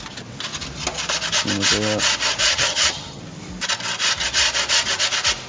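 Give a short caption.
Baked tart shells rasped against a stainless-steel box grater to even off their edges: quick back-and-forth scraping strokes in three runs with short pauses between.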